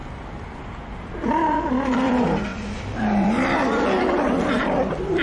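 Sea lions calling. After a quiet second and a half come two or three long, lower calls that waver and drop in pitch, and a short, sharp bark just before the end.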